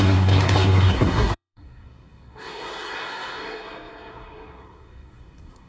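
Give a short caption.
A loud train running.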